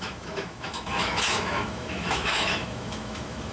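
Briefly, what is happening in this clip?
Metal jar lifter clinking and knocking against glass canning jars and the enamelware canner as a quart jar is lifted out of the hot water bath and moved.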